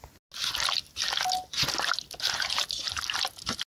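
Crunching and rustling handling noises of food being prepared, in dense irregular bursts that break off abruptly twice.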